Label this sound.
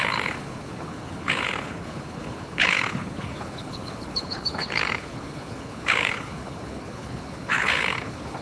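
bird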